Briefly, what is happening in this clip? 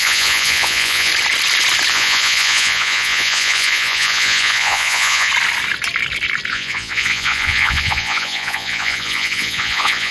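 Cockerel pieces sizzling steadily in hot oil in a steel wok over a wood fire.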